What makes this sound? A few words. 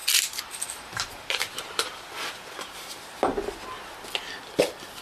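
pepper mill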